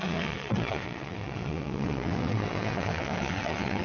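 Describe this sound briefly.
LG washing machine running empty on a test run after a gearbox replacement, its motor and gearbox turning the pulsator with a steady mechanical hum and fast rhythmic whirr.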